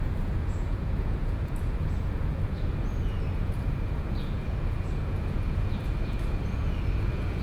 MRT train
Binaural recordings
Sony PCM D100+ Soundman OKM II
Taipei City, Taiwan